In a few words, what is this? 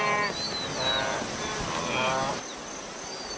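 wildebeest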